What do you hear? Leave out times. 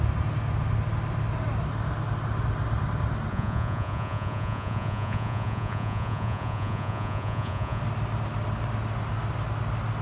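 Heavy diesel engine of construction equipment running at a steady speed: a deep, even drone.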